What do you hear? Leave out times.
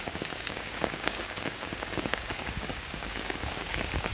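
Rain falling on garden leaves, plants and the ground, a steady hiss full of separate drop hits.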